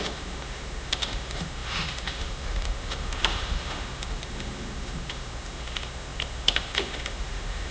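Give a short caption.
Scattered small clicks and taps of hands fitting throttle cables into a motorcycle's plastic throttle housing.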